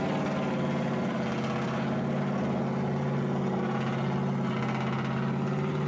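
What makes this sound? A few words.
truck engine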